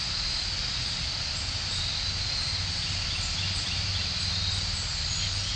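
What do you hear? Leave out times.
Outdoor ambience: a steady low rumble under a constant high-pitched hiss, with scattered faint chirps.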